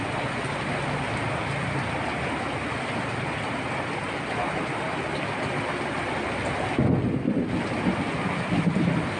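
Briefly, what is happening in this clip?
Heavy rain falling steadily on a road, a continuous loud hiss, with motorcycle engines passing by on the wet road.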